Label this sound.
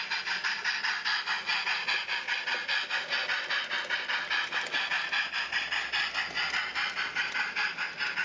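steam locomotive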